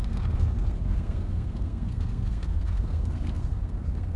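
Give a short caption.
Inside a car's cabin while driving: a steady low rumble from the moving car, with faint scattered ticks.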